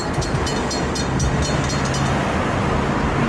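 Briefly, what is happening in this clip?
Railroad crossing bells, among them a RACO mechanical bell, ringing in fast, even strokes while the crossing gates rise after the train has cleared.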